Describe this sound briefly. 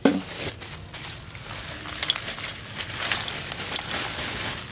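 Hands preparing fishing bait in a steel bowl: feed pellets and grain crushed under a plastic cup and rice mixed in, heard as a run of irregular rustling, crunching and scraping bursts.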